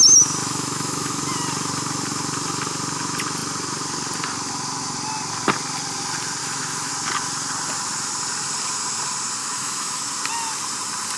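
A macaque's short, high-pitched, warbling squeal right at the start. It is followed by a steady high background hiss with a few faint chirps and one sharp click about halfway through.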